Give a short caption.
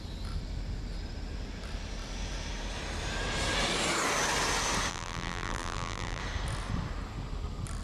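ARRMA Notorious RC speed car running on a 5S LiPo pack and making a high-speed pass.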